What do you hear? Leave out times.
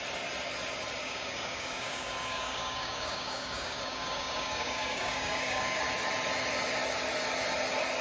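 Hand-held hair dryer blowing on its fan setting with no heat: a steady rush of air with a faint constant whine.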